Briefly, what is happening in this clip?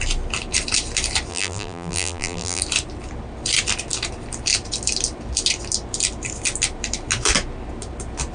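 Close-miked fingertips and fingernails pinching and rubbing a small thin item, making a dense, irregular run of crisp crackles and clicks, with a few sharper clicks scattered through.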